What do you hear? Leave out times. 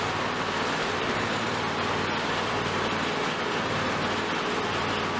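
Small trailer-mounted hydraulic drilling rig running steadily under test, its engine and hydraulic drive making a continuous mechanical noise while the mast and rotator controls are worked.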